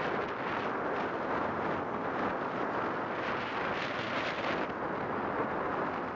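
Wind rushing over a body-worn camera's microphone as a skier descends, mixed with skis sliding over packed snow, a steady noise with brief brighter scrapes now and then.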